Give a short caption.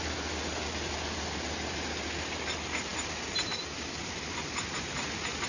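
Water rushing and churning through the open paddles of a wooden canal lock gate as the lock fills.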